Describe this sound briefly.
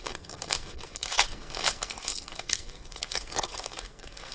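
Foil wrapper of a 2021 Donruss Optic Choice trading card pack being torn open and crinkled by hand.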